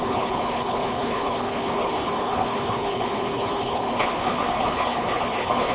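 Rotating emergency light bar running: its beacon rotator motors and drive gears whir steadily with a mechanical hum.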